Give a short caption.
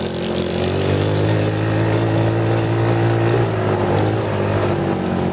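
Off-road vehicle engine running while driving along a dirt trail.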